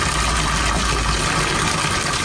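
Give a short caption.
Water from a tabletop rock-style fountain pouring from small spouts and spilling into its pools, a steady trickling and splashing.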